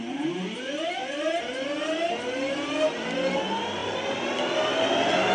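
Class 323 electric multiple unit pulling away from a standstill. Its traction equipment gives a whine that climbs in a series of overlapping rising steps as it accelerates, over a growing rush of wheels on rail.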